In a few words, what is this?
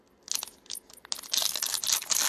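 card pack wrapper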